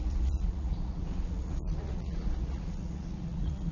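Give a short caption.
Steady outdoor background noise: a low rumble with a faint, steady high-pitched tone above it.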